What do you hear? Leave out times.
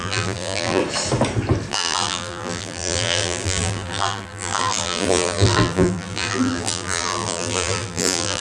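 Several people eating rice and curry with their fingers: chewing and mouth smacking, with light clicks of fingers and food against china plates in short, irregular bursts.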